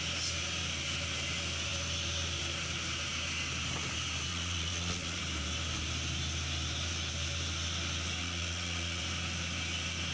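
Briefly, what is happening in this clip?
Vehicle engine running with a steady low drone, heard from inside the cab while driving, over a constant hiss of tyres on a rain-wet road.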